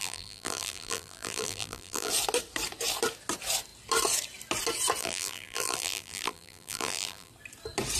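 Steel spoon stirring in a stainless steel pot, clinking and scraping against its sides in irregular taps.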